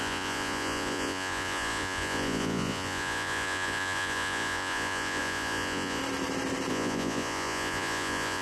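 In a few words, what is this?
reciprocating saw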